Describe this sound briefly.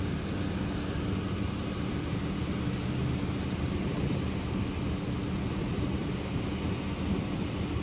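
Heavy diesel truck engine running at a steady speed, a constant hum over a low rumble.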